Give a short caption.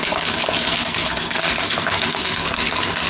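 A whole marinated chicken frying in hot oil in a wok: a steady sizzle with a dense crackle of popping oil.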